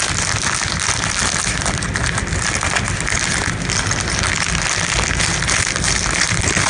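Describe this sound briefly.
A white mailer bag crinkling and rustling in the hands as it is worked open to get a parts kit out, with many small irregular crackles.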